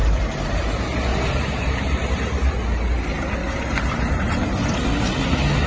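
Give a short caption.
Patrol cars driving out through a gateway.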